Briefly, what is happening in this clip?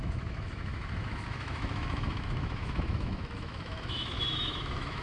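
Motor scooter riding at road speed: a steady rumble of wind on the microphone over the scooter's engine and tyre noise.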